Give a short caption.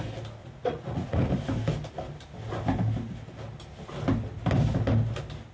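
Flour dough being kneaded by hand in a plastic bowl on a stainless steel counter.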